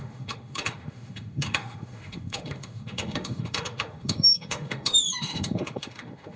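Clicks and clinks of a wrench working the threaded brass fitting at the top of a wheel-line sprinkler riser loose, with a brief squeal falling in pitch about five seconds in.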